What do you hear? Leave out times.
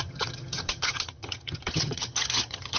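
Foil wrapper of a Japanese Pokémon booster pack crinkling in quick, irregular rustles as it is handled and worked open by hand, over a steady low hum.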